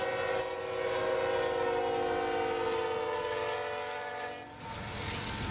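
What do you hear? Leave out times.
Union Pacific diesel locomotive's multi-chime air horn sounding several blasts for a grade crossing.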